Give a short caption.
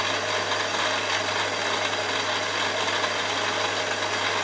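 Milling machine running steadily.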